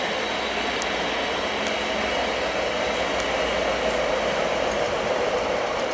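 ÖBB class 2016 diesel-electric locomotive moving past with its diesel engine running and wheels rolling on the rails. The sound swells in the middle and eases off near the end.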